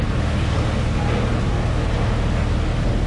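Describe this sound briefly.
Heavy tunnel-construction machinery running steadily: a low droning hum under a dense hiss.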